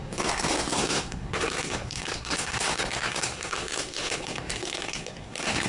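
Dry silk rods and tussah silk fibres rustling and crinkling as they are handled and laid across one another on a net. The sound is faint, a quick run of short rustles with a few brief pauses.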